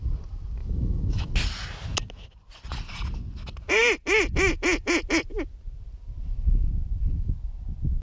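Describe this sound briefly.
Wind buffeting the microphone.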